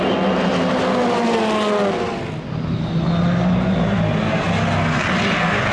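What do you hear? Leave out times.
Lynk & Co 03 TCR touring cars' turbocharged four-cylinder engines at racing speed, the engine note climbing and dropping again and again as they shift through the gears.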